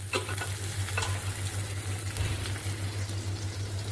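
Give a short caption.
Chopped onions and garlic sizzling steadily in hot oil in a steel pan for a dal tempering.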